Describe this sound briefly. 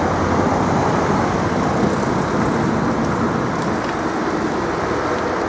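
Steady rumble of passing traffic, slowly fading away.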